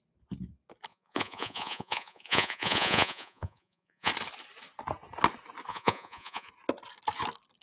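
Cardboard 2020 Panini Prizm hanger box being torn open by hand: crackling, tearing and crinkling in irregular bursts with sharp clicks, the longest about one and a half and two and a half seconds in.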